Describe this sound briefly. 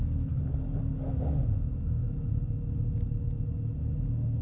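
Several sport motorcycle engines idling together in a steady low rumble.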